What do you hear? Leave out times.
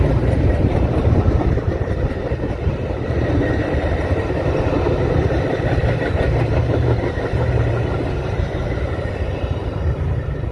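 Metra diesel locomotives and bilevel coaches passing close by.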